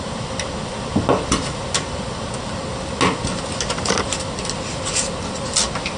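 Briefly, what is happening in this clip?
Hobby knife blade pressing through the tabs of a photo-etched metal fret, each cut freeing a part with a sharp click.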